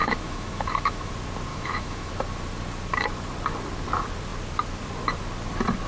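Bricklaying trowel scooping mortar from a bucket and spreading it onto a brick: faint, irregular clicks and scrapes of steel on mortar, brick and bucket rim.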